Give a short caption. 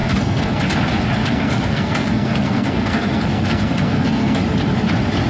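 Hitachi Zaxis 210F amphibious excavator travelling on its pontoon tracks: the diesel engine runs steadily under a continuous fast clatter from the moving track cleats.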